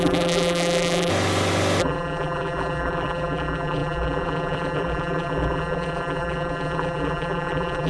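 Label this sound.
helicopter engine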